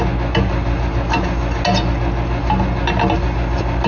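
Threaded steel control-arm bushing clicking against the eye of a 1961–66 Thunderbird upper control arm as it is lined up and turned by hand. About six light metallic clicks come at uneven spacing, the loudest near the middle, over a steady low hum.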